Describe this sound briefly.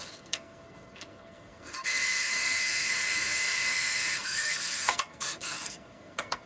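DeWalt cordless drill drilling holes into the steel frame.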